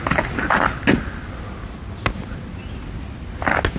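Footsteps on snow and slush: a few short scuffs in the first second, a single sharp click a little past halfway, and another quick cluster of scuffs and clicks near the end.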